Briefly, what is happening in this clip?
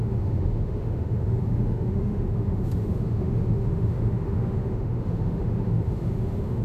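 Steady low rumble of a car driving on the road, heard from inside the cabin, with a few short knocks scattered through it.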